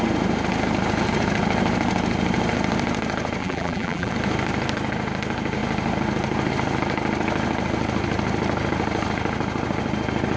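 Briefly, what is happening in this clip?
Boeing Vertol CH-46 Sea Knight-type tandem-rotor helicopter hovering with a load on its long line, its twin turboshaft engines and two rotors running steadily and loud.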